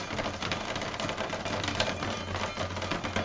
Rain as leaded falling petals (or an ancient shamanic sardinian ritual))
Province of Carbonia-Iglesias, Italy